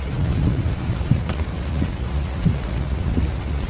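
Heavy rain on a moving pickup truck, heard from inside the cab: a steady rush of rain and low rumble from the tyres on the wet road, with a soft thump about every two-thirds of a second from the windshield wipers sweeping.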